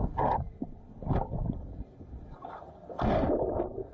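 Shallow seawater sloshing and gurgling around a camera microphone at the water's surface, coming in irregular surges, the strongest about three seconds in.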